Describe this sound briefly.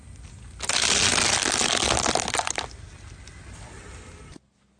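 Hands squeezing and pressing slime in a bowl.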